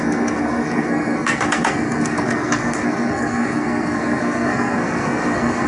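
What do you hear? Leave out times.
Kolin window-type air conditioner running: a steady rush of air from its fan with a constant two-note motor hum underneath.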